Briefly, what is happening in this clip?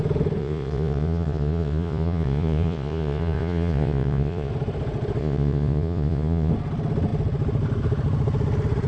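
Motorcycle engine running steadily and loudly, holding an even pitch with no revving.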